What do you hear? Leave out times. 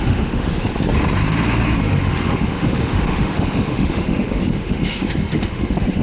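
Diesel engine of a large livestock truck running as the truck manoeuvres slowly onto a ferry ramp, with a steady low rumble.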